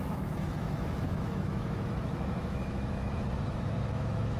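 Scania R730's 16-litre V8 diesel engine running steadily under load as the truck drives, heard from inside the cab along with road noise.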